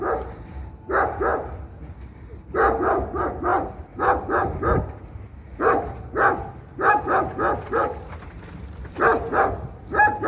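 Stray street dog barking over and over, in quick runs of two to four barks about every second and a half.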